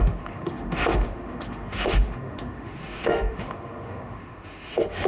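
A wide Chinese cleaver cutting fresh shiitake mushrooms on a wooden cutting board. The blade knocks on the board about six times, roughly once a second.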